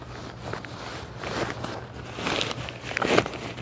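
Nylon carry bag rustling and scraping as a folded camp cot is slid out of it by hand. The handling noise is faint and irregular and gets louder about three seconds in.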